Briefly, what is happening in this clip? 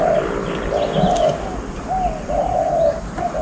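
A dove cooing over and over, short low coo notes repeated in little groups with brief gaps.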